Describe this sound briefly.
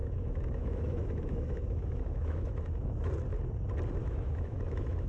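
Wind buffeting the microphone of a mountain bike's low-mounted action camera, over tyres rumbling on a dirt trail at speed, with frequent rattles and knocks from the bike as it hits bumps.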